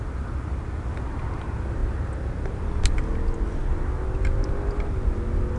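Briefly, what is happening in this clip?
A steady engine hum, faint and slightly gliding in pitch, under a low rumble.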